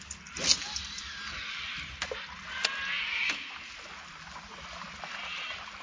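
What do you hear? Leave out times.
Light water trickling and splashing against a small fishing boat.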